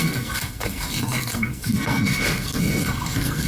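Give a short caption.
Aluminium foil crinkling and crunching as hands squeeze and mould it around a glass mason jar.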